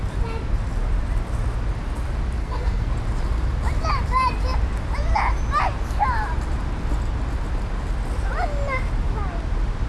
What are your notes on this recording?
A 20 minute meditation in Forbury Gardens overlooking the bandstand and Abbey Gateway. Construction work and the Inner Distribution Road behind dominate the soundscape and generate a lot of low-frequency rumble. This is punctuated with a light breeze blowing through the trees, pigeon calls, young children exploring the park with their carers and the chat of workers from the surrounding offices walking past. Recorded using a spaced pair of Sennheiser 8020s on a SD MixPre 6.